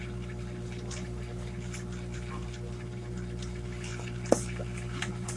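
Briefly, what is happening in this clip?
Steady low electrical hum.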